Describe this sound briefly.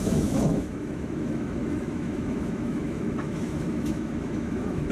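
Moscow Metro 81-760 Oka train heard from inside the car, running between stations with a steady low rumble.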